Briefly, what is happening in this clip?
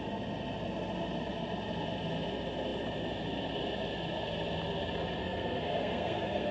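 A steady engine-like drone with several held tones, heard underwater through a camera housing.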